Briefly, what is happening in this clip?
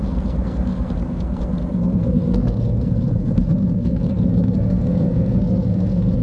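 HO-scale model train running along the track with a steady low hum.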